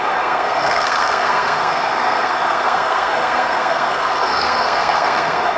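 Vertical milling machine running, its end mill cutting into a metal plate under mist coolant: a steady cutting and hissing noise, with a faint high whine at times.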